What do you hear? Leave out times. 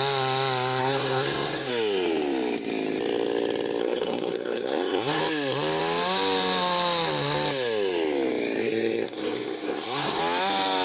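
Petrol chainsaw running at high revs while cutting into a dry tree stump.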